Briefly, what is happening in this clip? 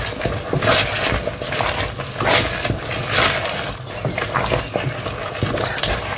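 Wooden spatula stirring and scraping a steel pot of thick, bubbling xalwo, with irregular plops and scrapes.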